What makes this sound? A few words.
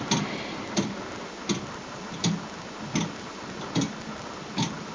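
clock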